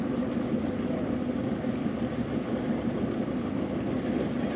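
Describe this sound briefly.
A motor droning steadily, a low even hum over a rushing noise.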